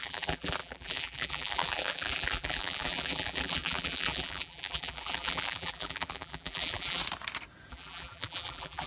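Clear plastic cellophane packaging crinkling and crackling as it is pulled open and handled, loudest in the first half and dying down near the end.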